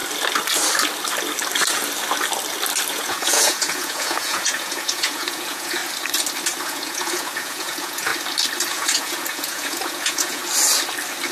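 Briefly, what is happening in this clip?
Steady sound of water, with irregular sharp clicks and knocks scattered throughout.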